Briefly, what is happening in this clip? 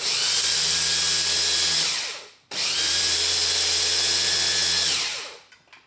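Small electric food processor grinding corn flakes to a fine powder.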